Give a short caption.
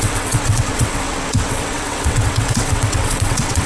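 Computer keyboard being typed on in irregular runs of keystrokes, a few keys struck harder than the rest.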